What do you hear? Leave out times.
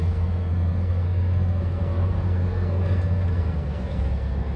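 Dennis Trident double-decker bus's diesel engine running under way.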